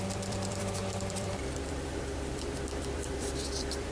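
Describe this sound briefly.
Small paintbrush scratching and tapping as it works liquid latex over plastic bones and trash-bag plastic.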